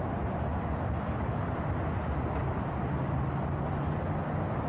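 Steady road traffic noise from cars passing on a multi-lane road, with tyre and engine noise blending into a continuous wash. A low engine hum joins about three seconds in.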